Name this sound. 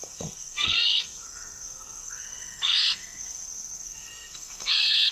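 white-rumped shama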